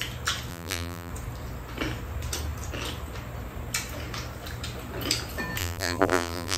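Metal chopsticks and a spoon clicking and tapping against bowls and a pot during a meal: scattered light clicks, a few sharper ones near the end, over a faint low hum.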